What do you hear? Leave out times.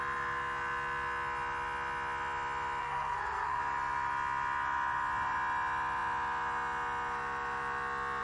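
Air Lift WirelessAIR air suspension compressor running steadily, a constant whine, as it inflates the truck's air helper springs toward 20 psi.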